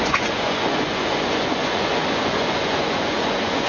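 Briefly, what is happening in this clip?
Steady rushing noise on an Airbus A320-200 flight deck during approach: airflow and ventilation hiss at a constant level.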